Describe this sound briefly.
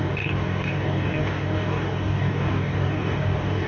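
Steady hum of the space station's cabin ventilation fans, with sharp clicks and crinkles of a plastic scrambled-egg food packet being handled.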